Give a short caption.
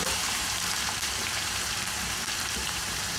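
Diced potatoes and onion sizzling in hot oil in a nonstick frying pan, with a spatula clicking and scraping against the pan in repeated bouts as they are stirred.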